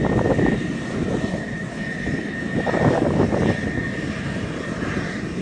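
F-16 Fighting Falcon's jet engine running at taxi idle: a steady high whine over a rumbling roar that is strongest early on and eases slightly in the middle.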